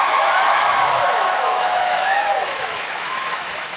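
Studio audience applauding, with voices calling out over the clapping. It is loudest at first and eases off a little towards the end.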